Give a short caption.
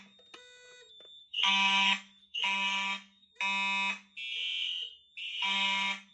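Simplex and Wheelock fire alarm horn strobes on three linked panels sounding in the temporal-three evacuation pattern: three blasts.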